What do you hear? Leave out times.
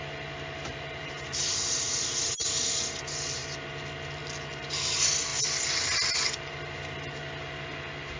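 Sandpaper held against the mouth of a willow vase spinning on a wood lathe.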